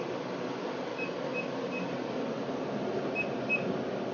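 Steady whooshing hum of the Aeon Mira 5S laser engraver's fans running, with a few faint short high beeps now and then.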